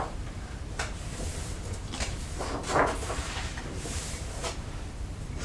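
Close-up handling sounds: irregular soft rustles and light clicks or taps, one every half second to a second.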